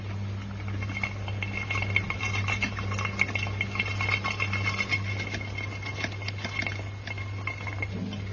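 Plastic saucer-style hamster wheel spinning under a running hamster: faint rapid clicking and rattling, with a thin steady whine, over a low steady hum.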